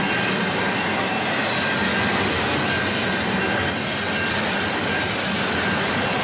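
Double-stack intermodal freight train rolling past close by: a steady rumble and rattle of steel wheels on rail and well cars, with a faint, thin, steady wheel squeal under it.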